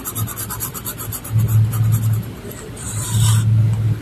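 Graphite pencil scratching faintly across a paper Zentangle tile in short repeated strokes, laying down shading.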